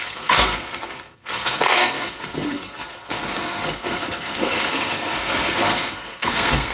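Plastic mailer bag crinkling as it is handled and torn open, with two sharp, loud rips about a second and a half apart near the start.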